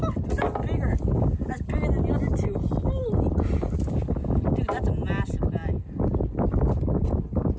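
Strong wind buffeting the microphone, a loud low rumble that rises and falls with the gusts.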